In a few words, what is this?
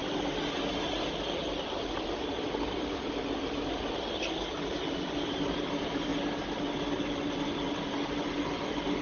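spray gun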